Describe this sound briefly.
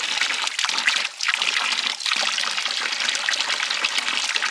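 Running water trickling steadily, with a few brief knocks.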